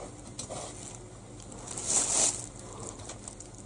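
Kitten pawing and scratching at cardboard: light scrapes and taps, with one louder rustling scrape about two seconds in.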